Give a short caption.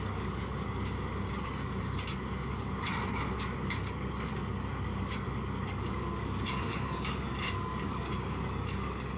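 Kuldeep combine harvester running steadily while harvesting wheat: its engine and threshing machinery make a continuous mechanical noise with scattered clicks.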